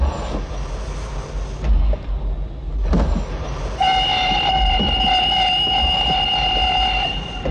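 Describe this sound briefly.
Steam train pulling out.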